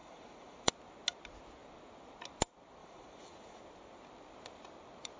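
Action of a Remington Rolling Block No. 1½ sporting rifle being worked by hand: a series of short, sharp metallic clicks from the hammer and rolling breechblock. The loudest come about half a second in and about two and a half seconds in.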